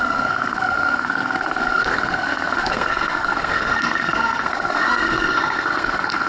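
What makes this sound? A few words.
motorcycle engine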